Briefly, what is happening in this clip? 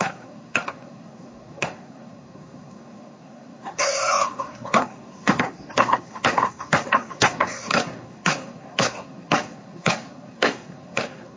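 Hammer driving nails into wooden slats.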